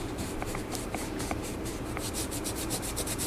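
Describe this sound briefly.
A cloth rag wiping and rubbing a degreased metal bicycle part by hand. A few light clicks come first.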